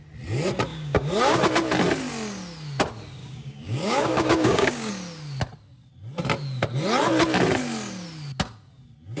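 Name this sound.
car exhaust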